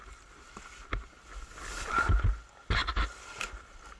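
Kawasaki KDX220 two-stroke dirt bike moving slowly over rough, leaf-covered ground, with heavy thumps and clatter about two and three seconds in as it bumps over the terrain, over a steady high tone.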